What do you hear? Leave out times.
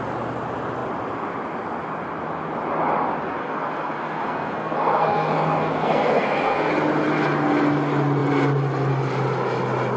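Steady road traffic noise.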